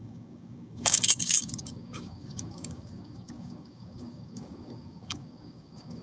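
A dog's metal collar tags and leash clip jangling in one short burst about a second in as the dog moves.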